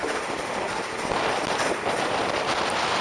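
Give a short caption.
Steam-hauled passenger train heard from a coach window while under way: a dense, steady rattle of rapid beats from the 4-8-2 steam locomotive and the wheels on the rails, with wind buffeting the microphone.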